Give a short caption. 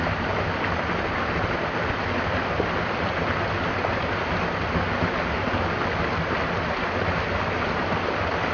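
A small stream cascade splashing steadily over rocks into a pool.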